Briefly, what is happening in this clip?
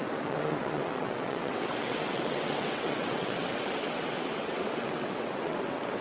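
Lake Erie waves breaking on a sandy shore.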